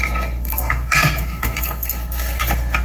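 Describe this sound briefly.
About five sharp clinks and knocks of a tin can and cooking pot as green enchilada sauce is poured from the can into the pot.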